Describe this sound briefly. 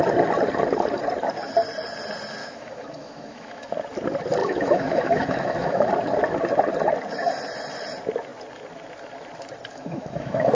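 Scuba diver breathing through a regulator underwater.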